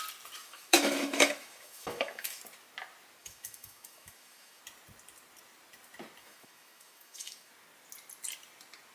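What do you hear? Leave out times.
Cookware and utensils being handled: scattered clinks, knocks and scrapes.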